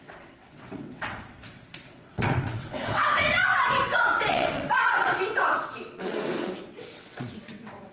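A sudden thud about two seconds in, then loud, high-pitched voices that echo in a large hall.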